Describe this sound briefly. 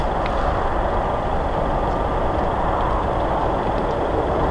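Lufthansa Airbus A380-841's four Rolls-Royce Trent 970 turbofans on approach at landing power: a steady, even rumble without clear pitch.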